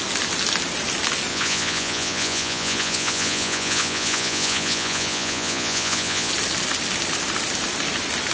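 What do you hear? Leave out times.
Falling water splashing steadily, an even rushing noise dotted with many small drop ticks.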